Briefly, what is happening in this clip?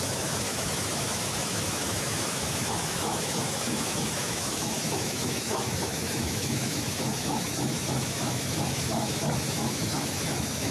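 Loud, steady rush of flowing water.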